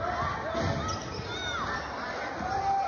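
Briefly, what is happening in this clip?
Basketball bouncing on a gym floor during a game, with players and spectators calling out throughout.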